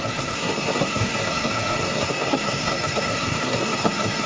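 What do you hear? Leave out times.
Small electric motor and drill-chuck drive of a home-built electrified gramophone running steadily, spinning the turntable at about 78 rpm, with a steady hum of several tones.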